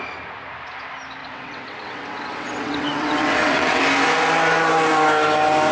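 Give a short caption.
Two cars pass in turn with their engines working hard, a green BMW first.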